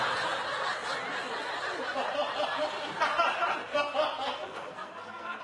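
Studio audience laughing, the laughter dying away over several seconds, with a few louder individual laughs in the middle.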